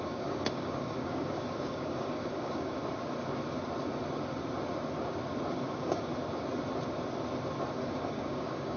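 Glutinous rice simmering in a pot of liquid while being stirred with a spoon, over a steady whooshing background noise. The spoon knocks lightly against the pot twice, about half a second in and a little past the middle.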